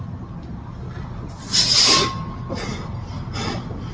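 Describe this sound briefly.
A weightlifter breathing hard while holding a loaded barbell at his shoulders mid-set.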